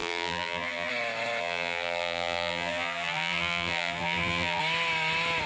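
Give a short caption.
Stihl two-stroke chainsaw ripping a log lengthwise.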